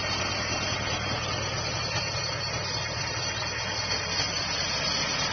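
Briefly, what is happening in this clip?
A 1997 Chevy K1500's 6.5-litre turbo-diesel V8 idling steadily, heard close to its upright exhaust stack.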